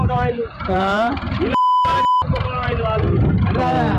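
A steady high-pitched censor bleep, the loudest sound here, cuts in about two seconds in over an elderly man's speech and stops sharply after about two-thirds of a second, masking a word.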